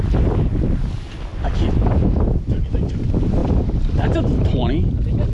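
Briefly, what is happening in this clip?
Wind buffeting the microphone: a loud, steady low rumble with gusts, over water splashing as a trout is netted.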